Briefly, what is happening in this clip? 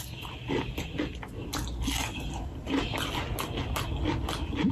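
Close-miked chewing of crisp fried food, starting on a French fry: faint, irregular crunches and crackles as the food is bitten and chewed.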